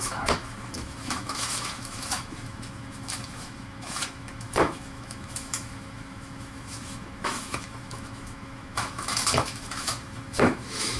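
Baseball trading cards being handled: a stack of card stock flipped through with scattered soft taps and slides, and a few sharper knocks as cards are set down on the table, the loudest about four and a half seconds in and near the end.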